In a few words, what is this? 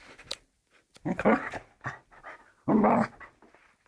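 dog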